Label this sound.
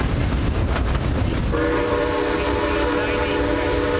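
steam whistle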